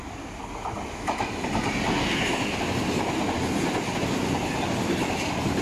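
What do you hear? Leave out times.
SNCF Alstom Prima BB 75000 diesel locomotive approaching and going past.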